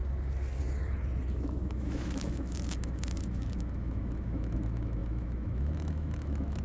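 Volvo 244's turbocharged B230FT four-cylinder engine running, heard from inside the cabin as a steady low drone whose pitch steps up slightly about five and a half seconds in. A cluster of sharp clicks and rubbing from the phone being handled comes between about one and a half and three and a half seconds in.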